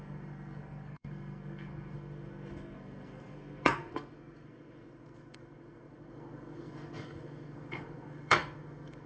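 Stainless steel pot and its metal spoon knocking: two sharp metallic clinks about four and a half seconds apart, with a few fainter taps, over a steady low hum.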